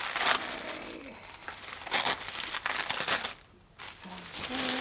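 Stiff white paper bag and tissue paper rustling and crinkling in several bursts as the packaging is handled and opened.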